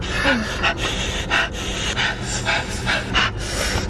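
A person panting fast and hard through an open mouth, about three sharp breaths a second, from the burn of an extremely hot chili-sauce chicken wing.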